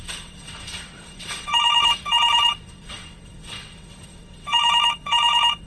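Mobile phone ringing with a double-ring telephone tone: two rings about three seconds apart, each a pair of short trilling bursts. It is an incoming call.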